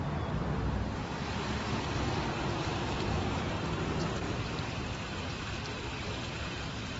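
Garden hose spray nozzle showering water onto moss and plants in a bird bath planter, a steady spray that starts about half a second in, over a low rumble.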